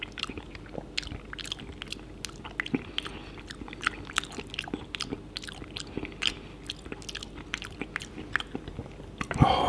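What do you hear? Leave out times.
Close-miked chewing of creamy mushroom pasta: soft, wet mouth sounds with many small sharp clicks throughout.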